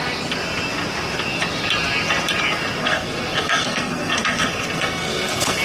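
Scattered metallic clicks and taps of hand tools and parts being handled during motorbike clutch work, coming more often in the second half.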